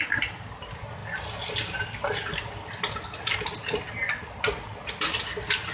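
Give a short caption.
Utensil scraping and clattering against a wok as crab pieces are stir-fried quickly, over a steady sizzle of hot oil.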